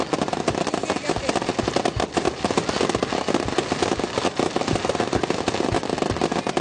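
Fireworks display: a dense, unbroken stream of sharp pops and crackles from crackling-star shells bursting, many reports a second.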